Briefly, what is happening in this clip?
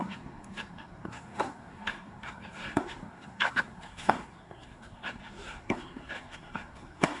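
Tennis rally on a clay court.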